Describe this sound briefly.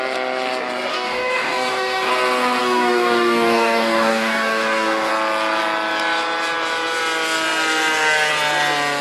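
Small petrol engine of a radio-controlled scale model airplane flying past at steady throttle.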